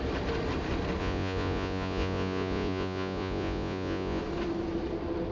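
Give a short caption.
Combine harvester running close by while its unloading auger pours barley into a trailer: a steady mechanical din with the hiss of grain landing on the pile.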